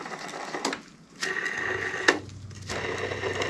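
Inline skate wheels spun by hand on their freshly serviced bearings, tested to check they turn freely after reassembly. Three spins, each a whirring hiss with a faint whine, broken by sharp clicks as the hand strikes the wheels.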